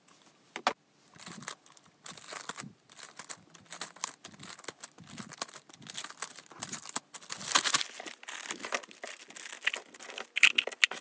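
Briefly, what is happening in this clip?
Hands handling hamster-treat packaging: plastic packets crinkling and rustling, with irregular clicks and taps as clear plastic storage boxes are picked up and handled.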